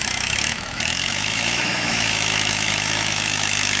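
Tractor engine running steadily. It dips briefly about a second in, then runs on slightly higher.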